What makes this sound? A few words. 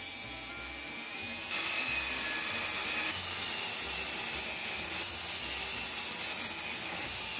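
table saw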